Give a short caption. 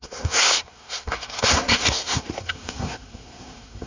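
Handling noise: rustles, taps and knocks.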